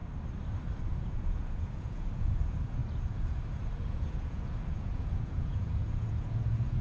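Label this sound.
traffic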